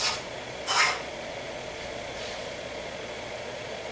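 Two short rasping scrapes, about a third of a second and a second in, as a 100 W incandescent light bulb is screwed into its socket to add load, over a faint steady hiss.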